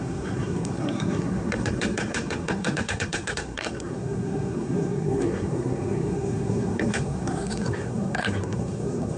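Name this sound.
clicks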